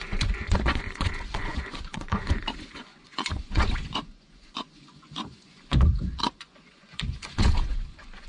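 Irregular knocks, taps and thuds on a wooden boat deck as a freshly caught trevally is brought aboard on a handline and unhooked, with a few heavier thumps in the second half.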